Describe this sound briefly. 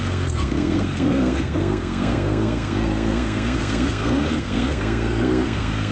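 Dirt bike engine recorded by an onboard camera while the bike is raced, its note rising and falling constantly as the rider works the throttle and gears.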